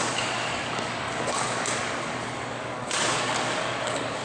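Badminton rackets striking a shuttlecock during a rally: a sharp hit at the start and another about three seconds in, echoing in a large gym over a steady background hiss.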